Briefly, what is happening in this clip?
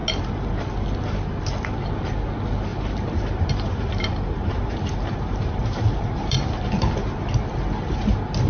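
Chopsticks mixing cold instant ramen noodles in a ceramic bowl: faint handling sounds with scattered light clicks of the chopsticks against the bowl.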